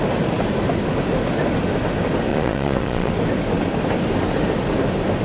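Freight train cars rolling past, a steady noise of steel wheels running on the rails.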